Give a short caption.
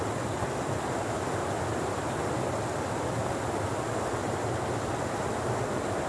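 Small waterfall spilling over rock ledges into a churning pool: a steady, even rush of falling water.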